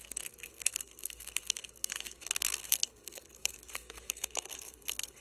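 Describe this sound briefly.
Plastic bubble wrap crinkling as fingers pick at and peel clear tape off it, in many small irregular crackles.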